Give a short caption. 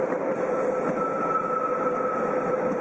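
Freight train hauled by an SBB Re 4/4 II electric locomotive rolling slowly past.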